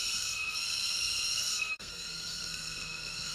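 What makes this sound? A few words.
insects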